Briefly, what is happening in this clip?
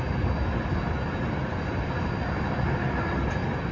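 Passenger train running at speed.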